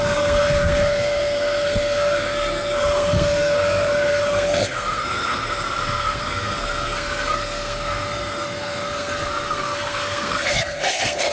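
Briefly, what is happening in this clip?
Shop vacuum running with a steady whine, its hose sucking debris out of the cylinder bores and off the deck of an engine block.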